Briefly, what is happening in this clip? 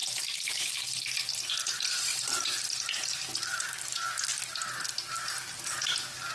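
Batter-coated chicken balls deep-frying in hot oil.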